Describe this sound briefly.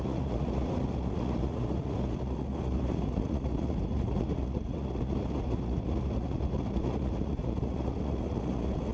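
Steady rushing of airflow over a Bergfalke glider in flight, heard as heavy wind buffeting on a camera mounted on the outside of the fuselage.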